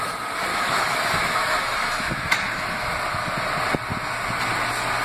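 An R179 subway train standing at the platform with its doors open, its onboard equipment running as a steady hiss and hum. There is a sharp click about two seconds in and a knock about a second and a half later.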